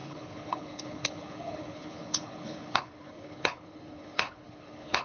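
Hammer blows on a red-hot steel file lying on an anvil, forging it out. A few light taps come first, then from about halfway in, evenly spaced ringing strikes land roughly every three-quarters of a second over a steady low hum.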